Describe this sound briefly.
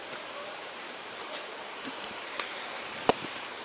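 Steady hiss of falling rain.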